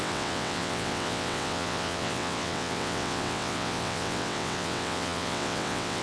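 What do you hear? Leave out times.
Steady rushing of a river.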